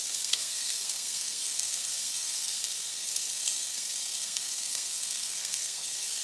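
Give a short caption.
Shrimp sizzling steadily as they fry in oil in a skillet.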